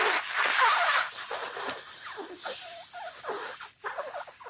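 A long, slow inhale through a rolled tongue (Shitali yoga breathing): an airy hiss with faint wet clicks that gradually fades, breaking off briefly about four seconds in.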